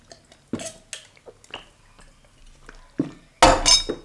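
Soft swallowing clicks from drinking out of a glass, then a glass tumbler put down on a wooden table with a sharp knock near the end, the loudest sound here.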